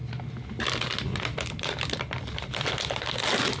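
Crinkling of a small paper-and-plastic sample packet being handled and opened in the hands, with irregular crackles that grow louder near the end.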